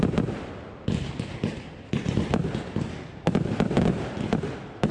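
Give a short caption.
Consumer-category (F2) fireworks firing.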